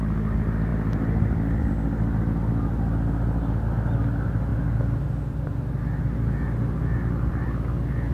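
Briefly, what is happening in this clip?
A steady low engine hum from a motor running off to one side.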